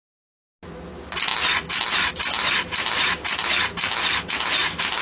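Camera shutter firing in a rapid, evenly spaced burst, about three to four shots a second, starting a little over a second in after a moment of silence.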